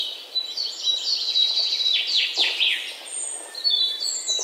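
Small birds chirping and calling, with many overlapping high chirps and a run of quick falling notes around the middle.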